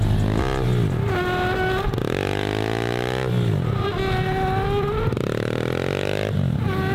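Small pit bike engines revving as a pack of bikes rides along. The engine note climbs in pitch about three times, as if accelerating up through the gears, with the sound of other bikes mixed in.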